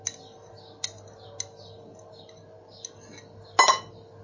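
Metal fork clinking and scraping against bowls while chili sauce is scraped onto mango pieces: a few light taps, then one louder clink that rings briefly near the end.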